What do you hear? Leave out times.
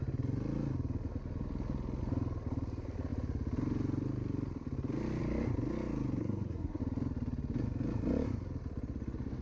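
Single-cylinder four-stroke dirt bike engine running while riding, its pitch rising and falling as the throttle opens and closes.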